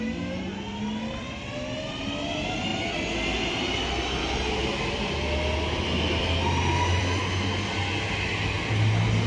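Electric multiple unit pulling away from a station platform. Its traction motors give several whines that climb together in pitch as it gathers speed, and a low rumble grows louder near the end.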